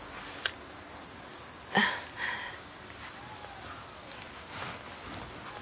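A cricket chirping steadily, a high chirp repeated about three times a second. A sharp click comes about half a second in and a short knock with a rustle about one and a half seconds in.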